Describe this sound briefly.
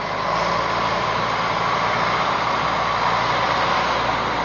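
Caterpillar log skidder's diesel engine running steadily under load as the machine skids logs along a muddy trail, growing gradually louder.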